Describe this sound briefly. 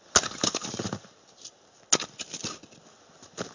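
Firewood being split with an axe on a chopping block.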